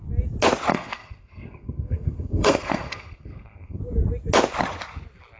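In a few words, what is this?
pistol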